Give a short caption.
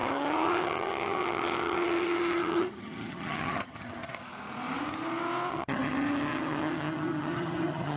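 Drift cars' engines revving and falling as the cars slide through corners, over tyre squeal and hiss.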